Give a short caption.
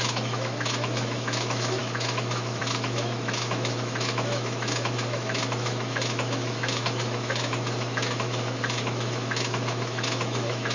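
Metal shaper running, its ram going back and forth as the tool takes a light finishing cut of two thousandths of an inch across an aluminum block. A steady motor hum lies under a regular, even clicking that repeats with the strokes.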